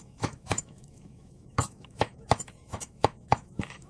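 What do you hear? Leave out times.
Kitchen knife chopping tomatoes on a plastic cutting board.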